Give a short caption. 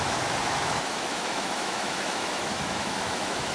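Steady rush of river water flowing over stones.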